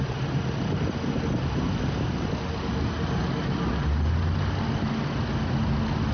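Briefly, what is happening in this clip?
Steady low hum of vehicle engines running and road traffic, the engine tones shifting in pitch now and then.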